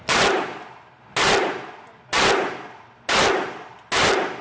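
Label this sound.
pistol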